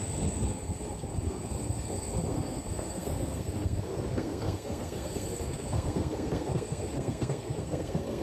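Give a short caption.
Passenger train running along the track, heard from inside a moving carriage: a steady rumble with wheels clattering over the rails.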